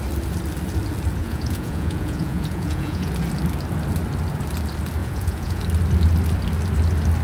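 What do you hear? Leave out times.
Shrimp fritters frying in olive oil in a cast-iron skillet: a steady sizzle with scattered small pops and crackles.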